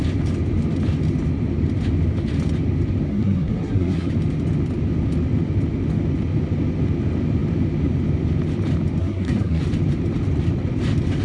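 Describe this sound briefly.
Airbus A320 cabin noise during the climb after takeoff: jet engines and airflow making a steady low rumble, with a faint steady whine above it.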